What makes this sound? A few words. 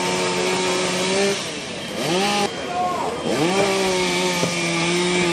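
chainsaw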